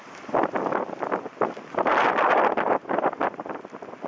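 Wind buffeting the microphone in irregular gusts and crackles, loudest about two seconds in.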